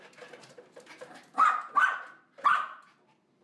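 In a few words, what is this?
dog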